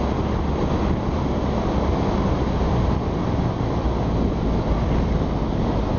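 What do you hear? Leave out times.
Motorcycle riding uphill with heavy wind noise on the microphone.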